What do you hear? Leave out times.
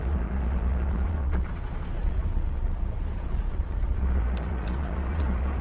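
A fishing boat's engine running steadily as the boat pulls up alongside, with a deep, even hum.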